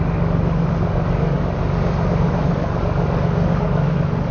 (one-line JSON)
{"title": "lipari castle - above harbour", "date": "2009-10-19 12:10:00", "description": "lipari harbour, 50m above, near old castle", "latitude": "38.47", "longitude": "14.96", "altitude": "6", "timezone": "Europe/Berlin"}